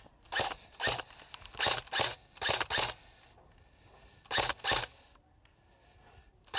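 Airsoft rifle fired on semi-auto: nine sharp shots, mostly in quick pairs, with short pauses between the pairs and a last single shot near the end.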